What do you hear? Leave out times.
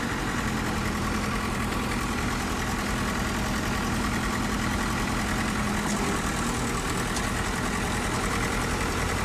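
Heavy diesel engine of earthmoving machinery running steadily at an even speed, with a few short clicks.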